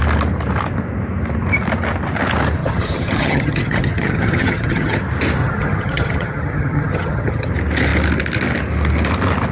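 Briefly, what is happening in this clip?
Rustling and crackling of a plastic bag of dry cat food being handled and poured out, over a steady low rumble.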